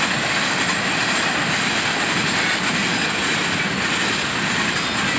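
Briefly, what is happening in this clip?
Tank cars and covered hoppers of a Norfolk Southern mixed freight train rolling past: a steady, loud rumble of steel wheels on rail, with irregular clicking clatter from the wheels.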